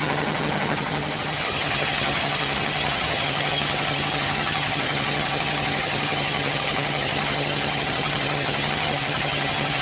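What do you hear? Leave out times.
Large sawmill band saw running steadily as its blade rips lengthwise through a teak log.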